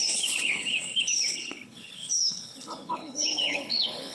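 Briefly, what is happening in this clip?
Songbirds singing.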